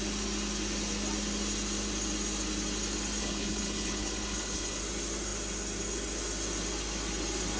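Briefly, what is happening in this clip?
Belt-driven corn grinder and its electric motor running with a steady hum.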